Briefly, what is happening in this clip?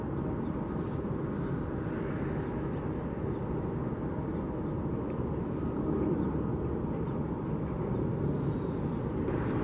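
Steady, distant rumble of jet aircraft engines across an airport, with no change in pitch or level.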